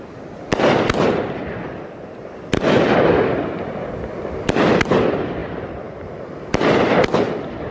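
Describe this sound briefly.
Outlaw Pyrotechnics 'Showtime' 500-gram, 20-shot fireworks cake firing.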